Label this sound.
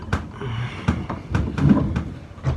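handling noise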